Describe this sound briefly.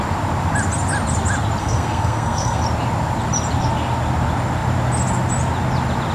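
Marsh ambience of wild birds chirping and calling.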